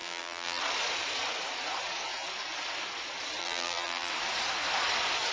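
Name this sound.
fire hose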